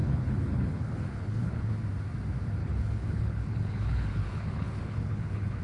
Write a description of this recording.
wind forcing its way into the apartment through a narrow slit in the window frame, creating mumbling and rumbling growls. construction works on the outside.